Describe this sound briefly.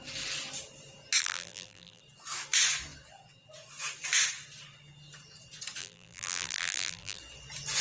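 Kitchen knife slicing through ripe tomatoes and tapping the plastic cutting board, about seven cuts at irregular intervals, over a faint steady hum.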